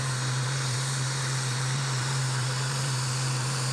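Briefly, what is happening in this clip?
Diesel engine of an International farm tractor running hard under load as it pulls a weight-transfer sled, a steady deep drone that holds one pitch throughout.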